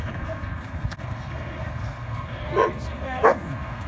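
A dog barking twice near the end, two short barks about two-thirds of a second apart, over a steady low background rumble.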